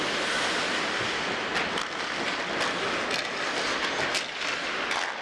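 Ice hockey play on the rink: a steady scraping hiss of skates on the ice, with sharp clacks of sticks and puck every so often.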